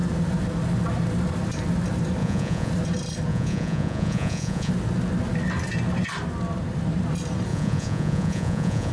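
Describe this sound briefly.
Food sizzling on a grill, with scattered clinks of utensils and dishes over a steady low hum.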